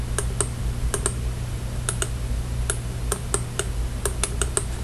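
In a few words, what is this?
computer mouse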